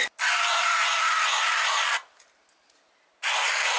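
Sun Bum SPF 70 aerosol sunscreen spray hissing steadily for about two seconds, then, after a sudden break, hissing again for about a second near the end.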